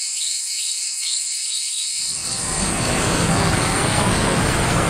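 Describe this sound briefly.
Cicadas buzzing steadily throughout.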